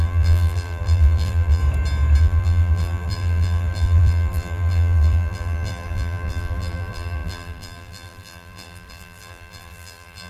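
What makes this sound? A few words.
train horn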